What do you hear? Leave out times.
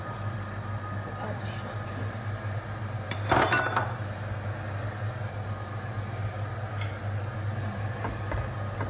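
Metal pot lid and utensils clinking against a cooking pot of boiling meat, a few sharp clinks scattered through.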